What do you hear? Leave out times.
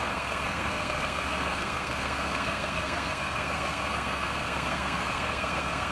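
Diesel engine of a Mercedes-Benz fire engine idling steadily.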